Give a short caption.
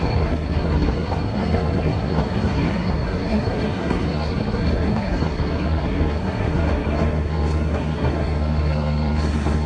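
Broad-gauge passenger train of LHB coaches rolling steadily past on the rails, with a thin high whine over the running noise.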